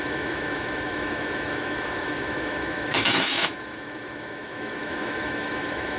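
A short MIG welding tack: the arc crackles in one burst of about half a second, about three seconds in, over a steady electrical hum.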